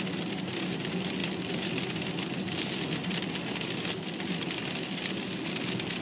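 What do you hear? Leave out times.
Steady noise of a car driving in rain, heard from inside the cabin: rain on the windscreen and body mixed with the car's running noise on the wet road.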